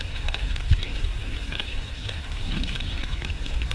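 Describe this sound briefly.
Rural outdoor ambience: a steady high hiss with low wind rumble on the microphone, broken by four soft low thumps.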